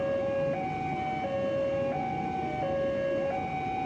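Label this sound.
level crossing alarm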